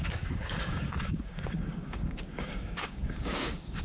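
A trail runner's footsteps crunching on dry fallen leaves in a steady running rhythm, with a loud breath about three and a half seconds in and a low rumble on the microphone.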